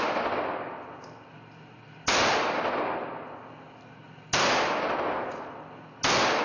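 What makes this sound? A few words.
pistol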